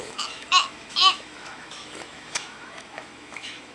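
A young child's wordless vocal sounds: three short calls that rise and fall in pitch in the first second and a half, then quiet with a few faint clicks.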